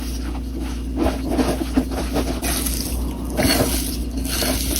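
Wire whisk stirring thick cookie dough of flour and browned butter in a bowl: faint, irregular squishing and scraping strokes.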